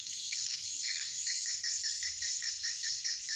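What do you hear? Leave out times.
Swiftlet twittering.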